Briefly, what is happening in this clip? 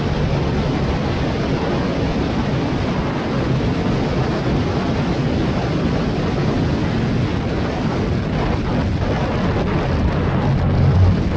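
Motorcycle riding at speed: a steady engine note under heavy wind rush on the microphone.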